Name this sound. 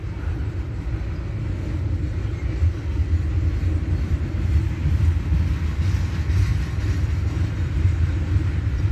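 freight train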